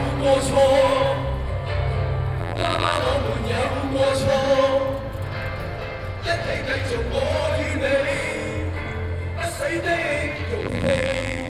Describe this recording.
event activity of the Tiananmen Square protests, A Hong Kong students are singing, Sony PCM D50 + Soundman OKM II